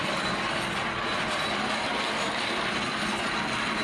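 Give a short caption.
Hankyu electric train running through the station.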